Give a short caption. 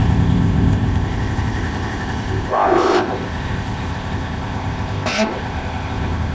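Semi-truck air horns blasting as big-rig tractors roll past, with diesel engine rumble between blasts.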